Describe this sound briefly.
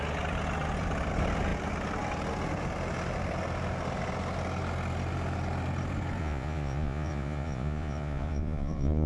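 Tractor diesel engine running steadily while towing a threshing machine over soft ground.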